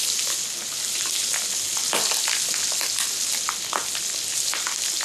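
Chicken thighs searing skin-side down in browned butter in a frying pan over high heat, sizzling steadily with frequent sharp crackles and pops as the skin crisps.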